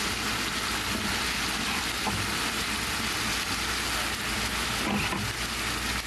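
Steady hiss of chicken, potatoes and carrots frying in a pan, over a steady low hum.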